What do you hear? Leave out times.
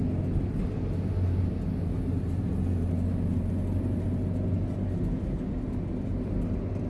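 A car being driven: a steady low engine and road rumble.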